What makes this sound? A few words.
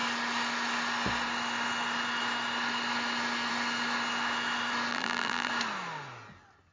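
heat gun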